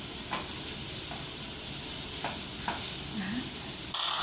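A pot of tomato broth boiling on a portable gas stove, a steady hiss, with a few light taps of chopsticks in the pot and a brief loud burst of noise near the end.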